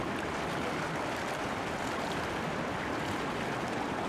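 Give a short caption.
Small sea waves washing steadily against a rocky shore, an even hiss of water with no pauses.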